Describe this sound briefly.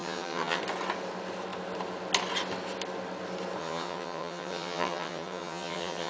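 Scattered light clicks and taps of plastic and wiring being handled as a 12-volt power socket is fitted into a hole in a mower's plastic console, over a steady low hum.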